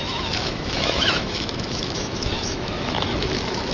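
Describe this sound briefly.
Electric drive motor and gears of an Axial SCX10 RC rock crawler whining, the pitch rising and falling with the throttle, with scattered clicks and crunches of the tyres on dirt and small rocks.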